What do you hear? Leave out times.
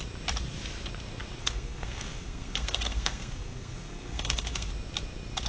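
Typing on a computer keyboard: irregular keystrokes in short bursts.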